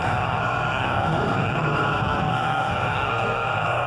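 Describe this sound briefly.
Electric pet hair clippers running with a steady buzz as they shave a puppy's coat.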